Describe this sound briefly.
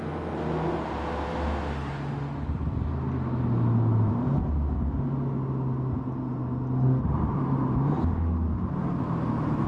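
Audi S3's 2.0 TFSI turbocharged four-cylinder engine under acceleration, its note climbing and dropping back in steps as it shifts through the gears. It comes as a run of short takes with sudden changes in level.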